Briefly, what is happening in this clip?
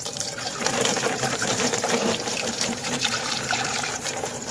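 Brush strokes scraping and clicking on a brass dish sitting in cleaning solution.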